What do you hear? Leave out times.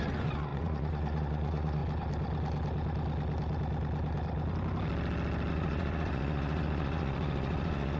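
Vehicle engine running steadily while driving.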